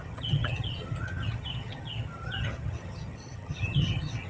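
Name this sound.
bird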